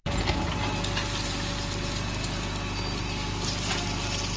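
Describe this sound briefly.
Hydraulic rock breaker on a JCB 3DX backhoe loader hammering with rapid, evenly spaced blows.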